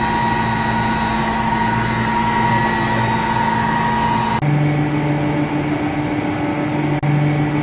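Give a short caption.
Electric swimming-pool circulation pumps running, a steady motor hum with a high whine.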